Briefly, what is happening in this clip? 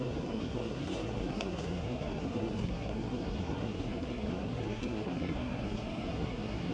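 Steady rushing noise of wind on the microphone mixed with ocean surf, unchanging throughout.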